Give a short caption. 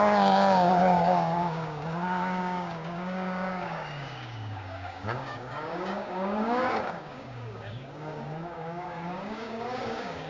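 Rally cars driven hard one after another, their engines revving high and dropping through gear changes and lifts off the throttle.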